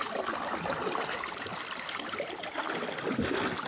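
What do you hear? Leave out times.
Canoe paddles dipping and pulling through the water, with water splashing and trickling around the wooden canoe's hull.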